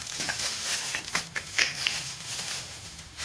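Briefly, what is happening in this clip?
Plastic carrier bag and clear plastic wrap rustling and crinkling as they are handled, with the small terracotta clay pots (kulhads) inside clinking against each other.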